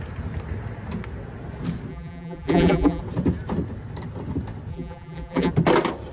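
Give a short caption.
Irregular metal clicks, clinks and knocks of a socket driver and handle parts inside the hollow steel shell of a Toyota Tacoma front door, as the 10 mm bolts holding the exterior door handle are worked loose.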